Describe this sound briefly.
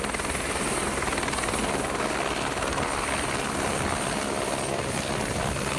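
Airbus AS350 Écureuil helicopter at full rotor speed lifting off and climbing away overhead: steady rotor noise with a high turbine whine running through it.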